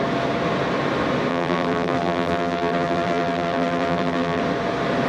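Steady running noise heard from inside a New York City subway car: an even rush of rail and car noise with a constant high whine over it.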